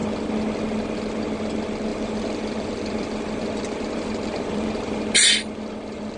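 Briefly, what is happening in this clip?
Dump truck's diesel engine running steadily, heard from inside the cab as a constant drone, while the trailer is being dumped.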